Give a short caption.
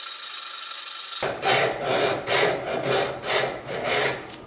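Hand files rasping across a steel knife blade clamped in a vise, cleaning up around the ricasso. Short runs of file strokes come between pauses.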